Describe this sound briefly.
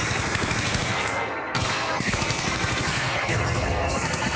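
Small-arms gunfire.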